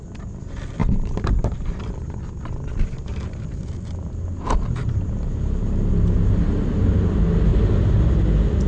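Close knocks and scuffs as kittens and a hand bump against the camera, the sharpest about a second in, then a steady low rumble that builds from about halfway.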